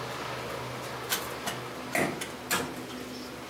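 Several sharp metal clicks and knocks as the front half of a GM 10SI/12SI alternator's case is pulled off, the loudest about two seconds in, over a faint steady hum.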